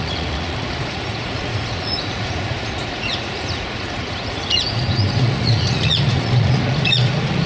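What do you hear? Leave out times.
Wild birds calling in the background.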